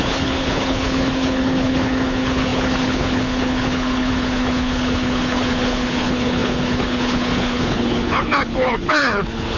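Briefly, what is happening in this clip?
Suzuki Hayabusa's inline-four engine running steadily at highway speed, with wind and road noise on the microphone.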